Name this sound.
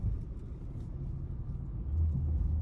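car interior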